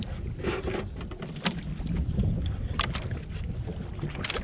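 Steady wind rumble on the microphone aboard a small boat at sea, with a few sharp knocks and clicks scattered through it.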